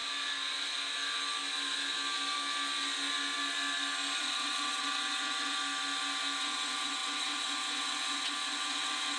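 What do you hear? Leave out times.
Acer Supra-618 II surface grinder's wheel spindle running steadily: a constant whine with several fixed tones and a hiss, while an aluminum oxide stick is held against the resin-bond diamond wheel to dress down its high sides.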